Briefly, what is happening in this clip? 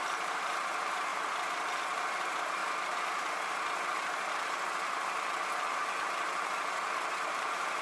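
Milling machine spindle running steadily with an end mill held in a drill chuck, taking a light spot-facing cut on a connecting rod's boss; an even motor and spindle hum with a few steady tones.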